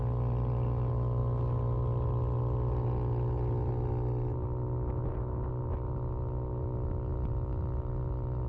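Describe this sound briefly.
80cc big-bore GY6 scooter's single-cylinder four-stroke engine pulling away under full throttle.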